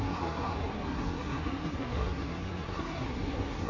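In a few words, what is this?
reversing alarm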